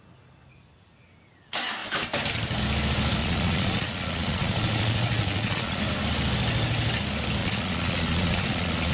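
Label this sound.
motorcycle engine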